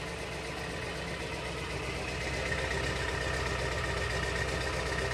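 2002 Ford F-250 Super Duty's 7.3-litre Power Stroke V8 turbo-diesel idling at the tailpipe shortly after a cold start with no block heater, running a little rough. It grows slightly louder about halfway through.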